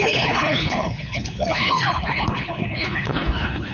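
Voices on an outdoor football pitch: a loud voice fading in the first half second, then fainter shouting from players and spectators. Several short, sharp knocks are scattered through, the loudest about three and a quarter seconds in.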